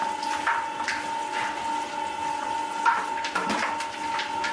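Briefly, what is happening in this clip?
A machine running with a steady, fairly high-pitched hum, with irregular clicks and knocks of handling and clatter throughout.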